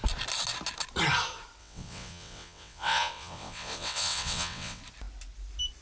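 Footsteps crunching and scraping on loose stone rubble in a tunnel: a few separate crunches, the loudest in the first two seconds.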